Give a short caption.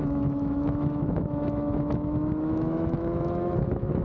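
Yamaha R6 inline-four sport-bike engine running under sustained throttle, its engine note holding a fairly steady pitch that sags and climbs slowly.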